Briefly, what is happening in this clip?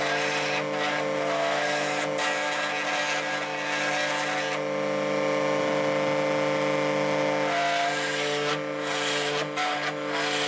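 Drill press fitted with a straight router-type bit, its motor running steadily while the spinning cutter routs a groove along a hand-fed wooden strip, the cutting rasp swelling and dipping as the wood is pushed through.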